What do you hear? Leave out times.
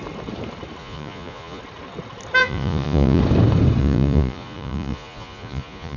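Wind rushing over the microphone of a bicycle's handlebar-mounted camera while riding along a concrete road, rising and falling in uneven gusts.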